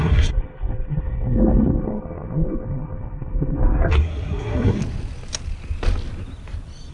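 Mountain bike rolling over rough, cracked concrete, heard through a bike-mounted action camera: a low rumble of tyres and wind buffeting the microphone, swelling and easing, with several sharp knocks and rattles from the bike, the loudest about three and a half seconds in.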